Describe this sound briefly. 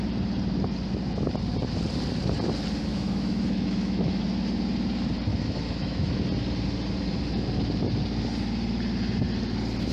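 Mercury outboard motor running steadily, with heavy wind buffeting the microphone.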